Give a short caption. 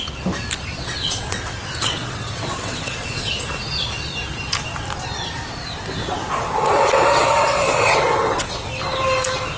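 Farmyard birds: small birds chirping over and over.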